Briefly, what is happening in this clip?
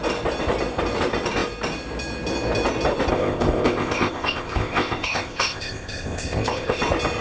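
Melbourne X'trapolis electric train running past.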